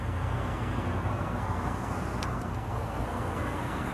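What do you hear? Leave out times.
Cessna 152's four-cylinder piston engine droning at reduced power on approach to land, heard from the ground as a steady low rumble.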